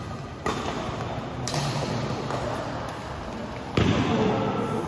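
Badminton rally: sharp racket hits on a shuttlecock, three in all, about a second apart early on and one louder near the end, each followed by a noisy swell from the hall, the loudest after the last hit.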